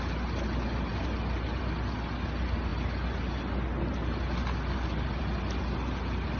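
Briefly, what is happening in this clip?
Steady outdoor background noise: a constant low rumble under an even hiss, with no clear events.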